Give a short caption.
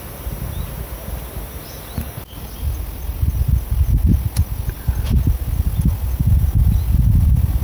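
Low rumbling and dull thumps on the microphone.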